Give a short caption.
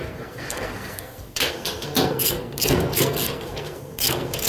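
Ratchet wrench clicking in quick runs, with short pauses between them, as bolts are driven in to secure a grill's sheet-metal bottom panel to its frame.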